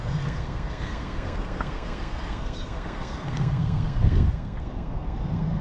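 Wind rumbling on the microphone over moving water, with a louder gust about three and a half seconds in. A few short high chirps of birds come in the first half, and a faint steady hum enters near the end.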